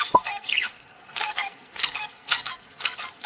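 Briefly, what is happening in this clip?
Budgerigar chirping.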